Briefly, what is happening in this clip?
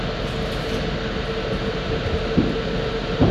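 Electric pottery wheel running with a steady hum and hiss while a lump of wet clay is worked on the spinning wheel head by hand.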